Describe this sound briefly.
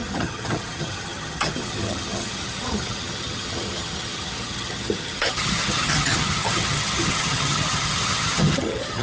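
Curry udon cooking in a small saucepan over a hissing gas burner, stirred with long chopsticks that click against the pan.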